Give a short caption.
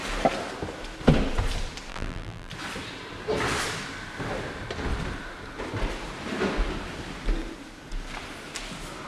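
Footsteps, rustling and scattered knocks of several people moving about on a wooden floor.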